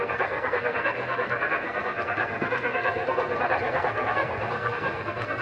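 DCC sound decoder in a model Flying Scotsman steam locomotive playing fast, even exhaust chuffs of a steam engine working at speed, through small speakers fitted in the boiler and tender.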